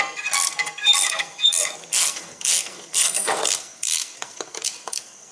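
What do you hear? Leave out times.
Hand ratchet clicking in steady strokes as it works loose the nut of a front sway bar end link.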